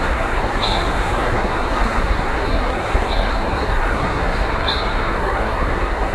Hohenkammer, Munich 德國 - In the woods
In the woods